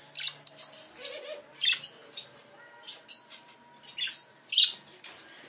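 Caged budgerigars giving short, scattered high chirps, with brief flutters of wings.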